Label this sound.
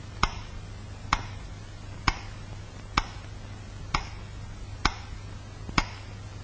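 metronome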